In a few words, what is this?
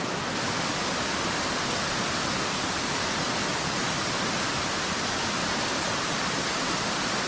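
waterfall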